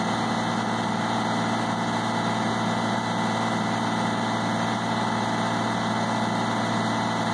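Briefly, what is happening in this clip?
Tractor engine and New Holland 351 grinder-mixer running steadily, grinding feed.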